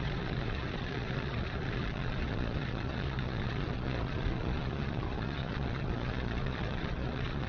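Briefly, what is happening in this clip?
Benelli Huanglong 600's inline-four engine running under way, with wind and road noise.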